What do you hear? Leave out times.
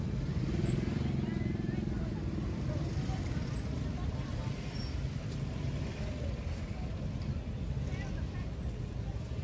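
Busy outdoor market ambience: a continuous low rumble of motorbike and traffic engines, with scattered snatches of distant voices and chatter.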